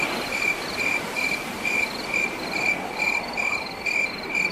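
Cricket chirping in a steady, even rhythm of about two chirps a second, each a short high pitched pulse, over a faint night hiss.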